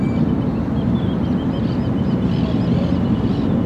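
A steady low, turbine-like rumble, which the recordist presents as the 'Hum' merged with a fixed turbine sound that has no Doppler shift. Small birds chirp in quick series over it from about a second in.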